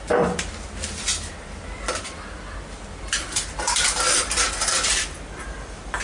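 Stainless-steel bowls and plates clinking against each other and the concrete floor as small bowls are set down beside plates of rice. One loud clank with a short ring comes about half a second in, then a few light clicks, and a stretch of clattering from about three and a half to five seconds.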